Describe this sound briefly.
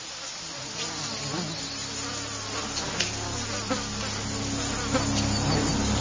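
Flies buzzing faintly, with a fine high pulsing insect chorus behind them.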